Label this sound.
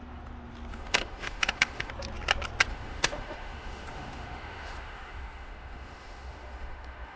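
propane tank fittings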